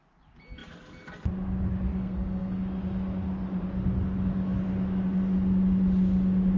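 Bass boat motor humming steadily at one pitch over a low rumble, starting about one and a half seconds in and growing slightly louder. It is preceded by a brief higher-pitched sound.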